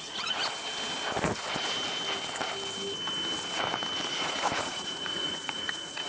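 Shop vacuum running with a steady high whine and rushing air as its hose and crevice nozzle suck up dirt and debris, with a few scattered clicks of grit going up the hose.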